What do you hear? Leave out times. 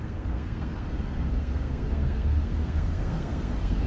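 Road traffic on a city street: a steady wash of passing cars.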